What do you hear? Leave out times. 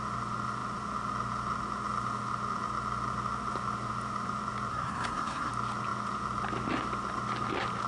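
A thin, crisp chocolate sandwich cookie (Oreo Thins) being bitten and chewed.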